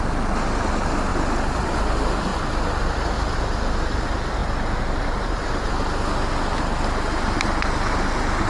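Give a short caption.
Mountain stream rushing and splashing over boulders, a steady even noise.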